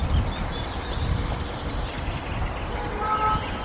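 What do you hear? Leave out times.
Outdoor ambience.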